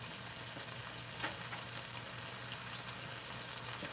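Canned mackerel stewing with tomatoes, onions and sweet peppers in a nonstick frying pan, sizzling steadily with a fine crackle.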